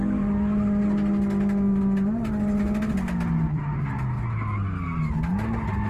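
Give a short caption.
Drift car's engine heard from inside the cabin.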